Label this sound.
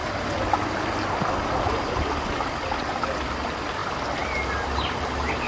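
model train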